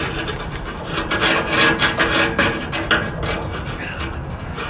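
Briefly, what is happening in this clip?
Metal grill parts scraping and rubbing in short, irregular strokes as a replacement burner is worked into place inside a Ducane gas grill.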